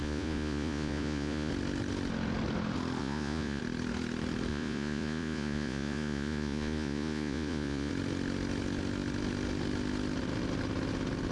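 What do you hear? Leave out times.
Briggs & Stratton LO206 single-cylinder four-stroke kart engine running at race pace.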